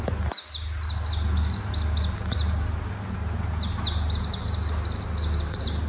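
Newborn chicks peeping faintly: short, high chirps in quick runs of about three or four a second, with a pause of about a second near the middle. A faint click sounds at the very start.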